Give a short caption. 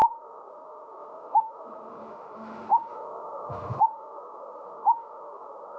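Recording of a coppersmith barbet calling.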